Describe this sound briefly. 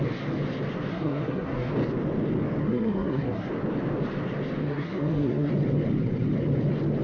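Aircraft engines running loud and steady.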